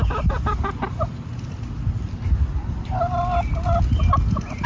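Hens clucking in short calls, with one loud squawk near the end.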